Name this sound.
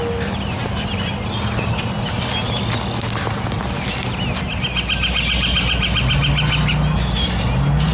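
woodpecker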